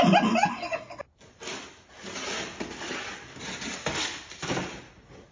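A person laughs loudly and briefly, then, after a short break, a cat rummages in a brown paper bag, the paper crackling in repeated bursts.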